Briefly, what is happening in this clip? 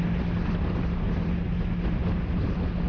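Suzuki V-Strom motorcycle engine running steadily under way, with wind rushing over the microphone.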